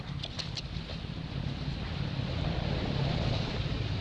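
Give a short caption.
Dry leaves rustling and crackling as a macaque moves over the leaf-strewn forest floor.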